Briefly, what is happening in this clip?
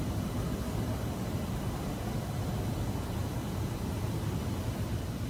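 A loud, steady, low rumbling drone with a hiss above it: the unexplained 'weirdest sound' recorded coming from the sky.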